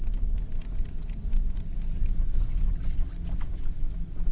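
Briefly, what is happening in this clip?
Water lapping and knocking against a bass boat's hull under a low rumble.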